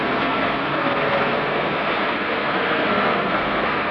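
Electric tram running along street rails: a steady, even noise with no breaks.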